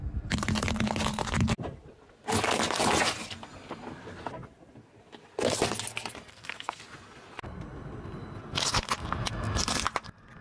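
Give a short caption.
Car tyre rolling slowly over objects on asphalt and crushing them, in a string of short separate takes: each brings a burst of crackling and crunching, from things such as water-bead-filled balloons and peanuts in the shell.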